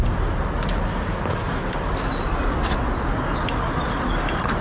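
Steady rushing noise with a few irregular sharp clicks, the loudest about four and a half seconds in: a trail runner's slow steps on a steep climb, picked up by a body-worn camera.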